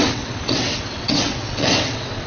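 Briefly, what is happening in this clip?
Metal spatula scraping and stirring a crumbly mixture in a large aluminium wok, in short repeated strokes.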